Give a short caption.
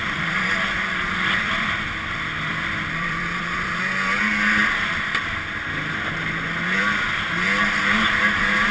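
Arctic Cat Sno Pro snowmobile's two-stroke engine heard on board during a trail ride, revving up and easing off over and over, with a steady rushing hiss underneath.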